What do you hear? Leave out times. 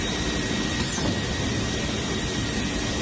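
Automatic CNC cross-cut saw line for wood running steadily, a constant machine hum and hiss with a few steady whining tones, broken by a handful of short sharp clacks.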